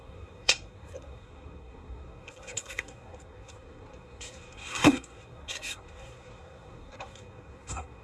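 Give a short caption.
Scattered light clicks, taps and rustles of objects being handled.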